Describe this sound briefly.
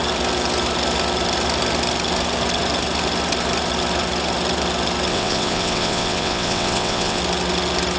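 Film projector running steadily, an even mechanical whirr with a constant low hum.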